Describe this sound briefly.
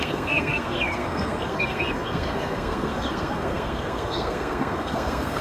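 Steady rush of flowing brook water.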